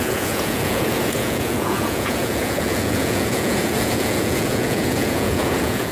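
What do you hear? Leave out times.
Sea surf washing and breaking against a rocky shore.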